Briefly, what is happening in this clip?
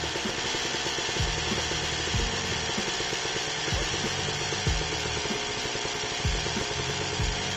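Kawasaki KX250 two-stroke motocross engine, freshly fitted with a new piston kit and bearings, running at idle with an uneven, irregular beat.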